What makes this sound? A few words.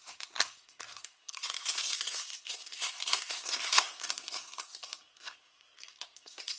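card pack wrapper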